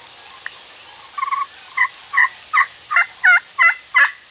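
A series of about nine turkey yelps, each note breaking from high to low, about three a second, growing louder as the series goes on. A faint click comes just before.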